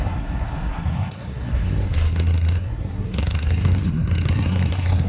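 Motorcycle riding through town traffic: a steady low engine and wind rumble on the helmet-mounted microphone, growing louder about two seconds in, with three stretches of rushing hiss.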